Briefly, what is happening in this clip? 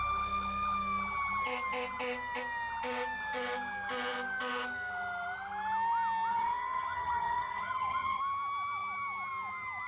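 Sirens of fire trucks passing in a parade, several sounding at once.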